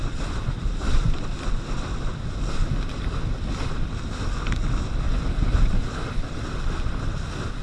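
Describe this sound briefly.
Kneeboard skimming over choppy water behind a tow boat: a steady rush of spray and wind buffeting the microphone, with a few sharp knocks as the board hits the chop.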